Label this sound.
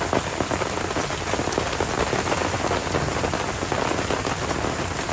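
rain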